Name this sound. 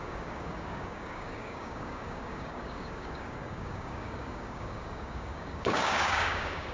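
pistol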